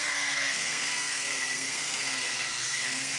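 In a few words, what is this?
angle grinder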